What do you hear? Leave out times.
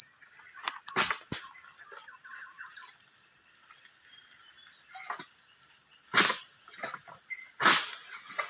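Steady high-pitched insect drone, with a long-pole harvesting sickle working at the crown of a tall oil palm.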